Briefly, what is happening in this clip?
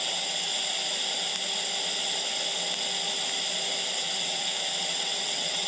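Stick welder running a scratch-start DC TIG arc at 80 amps under argon shielding gas.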